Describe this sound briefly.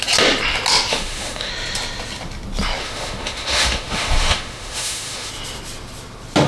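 Cardboard box being handled and opened.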